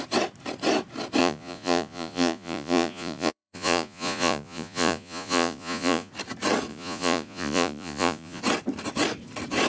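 Fresh coconut being grated by hand: rhythmic rasping strokes, about four a second, with a brief break a little under three and a half seconds in.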